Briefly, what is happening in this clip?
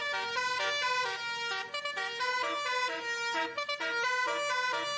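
Tour bus's telolet "basuri" multi-tone horn playing a fast, rhythmic tune of many short tooted notes, without a break.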